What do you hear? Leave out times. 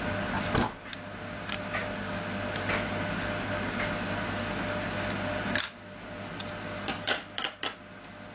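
Light clicks and knocks of hands working the plastic cheek piece up off an air rifle's stock over a steady background hum.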